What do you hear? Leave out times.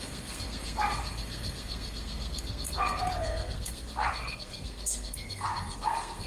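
A steady, rapidly pulsing high insect trill runs throughout. Over it come short animal calls, one at a time or in pairs, at irregular intervals.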